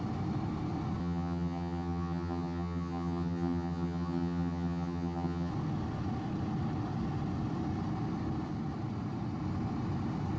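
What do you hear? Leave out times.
Steady in-flight cabin noise of a Boeing 747-400ER heard from a window seat over the wing: a constant deep rush of engines and airflow with a low hum.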